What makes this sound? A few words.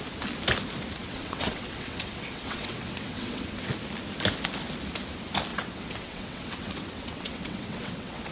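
climbing spurs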